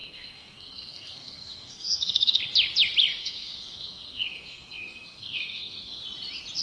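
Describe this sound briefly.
A songbird singing.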